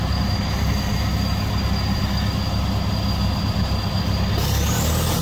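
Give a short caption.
Tow-behind wood chipper's engine running steadily.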